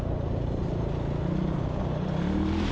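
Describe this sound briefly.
ATV engine running under way, its pitch dipping and rising now and then as the throttle changes.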